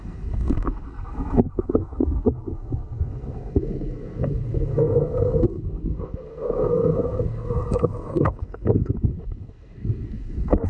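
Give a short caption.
Muffled underwater sound.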